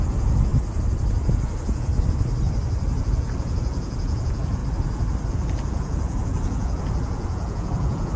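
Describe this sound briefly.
Outdoor ambience: a steady high buzz of insects over a low, uneven rumble of wind buffeting the microphone.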